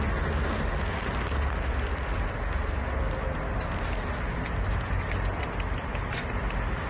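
A cat crunching dry kibble close to the microphone: scattered sharp crunching clicks over a steady low rumble.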